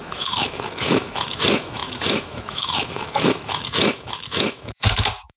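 A beagle chewing on a small object, a steady series of crunching bites about every half second. Near the end a short, loud burst of another sound cuts in.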